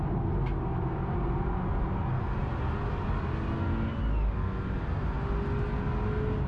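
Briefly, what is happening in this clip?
Inside the cabin of a BMW 328i F30 at track speed: its turbocharged 2.0-litre four-cylinder engine under hard load, the engine note rising and falling with the throttle and gears, over steady wind and tyre roar.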